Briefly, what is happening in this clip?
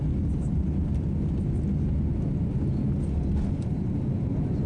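Boeing 787 jet engines at takeoff power, heard from inside the cabin: a steady, loud rumble through the takeoff roll and liftoff.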